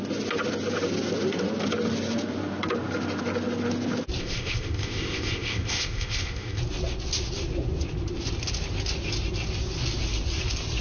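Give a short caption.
Cast iron grill grates being greased by gloved hands on aluminium foil: scattered sharp clicks and knocks as the grate shifts on the table, over soft rubbing and foil rustle.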